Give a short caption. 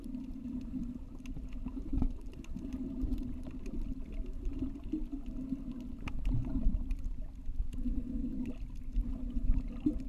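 Muffled underwater sound picked up by a camera held below the surface: a low steady drone with scattered sharp clicks.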